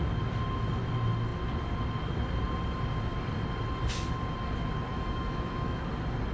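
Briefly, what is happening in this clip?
Electric commuter train braking into a station.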